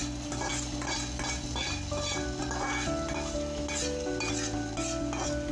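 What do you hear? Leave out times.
A metal spoon scraping a hot ghee tempering of pepper, cumin, green chilli and curry leaves out of a metal kadai into cooked rava pongal, with repeated scrapes against the pan. The hot ghee sizzles as it lands on the wet pongal.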